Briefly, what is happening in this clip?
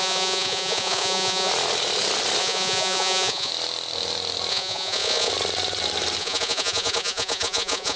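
A butane jet-torch lighter hissing steadily as its flame is held to the cylinder of a small flame-eater (vacuum) engine.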